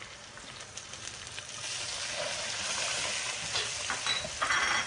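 Fresh coriander, mint and green chillies sizzling as they hit hot oil with fried onions and whole spices, the tempering for bagara rice; the sizzle grows louder about two seconds in. A wooden spatula scrapes and stirs through the pan near the end.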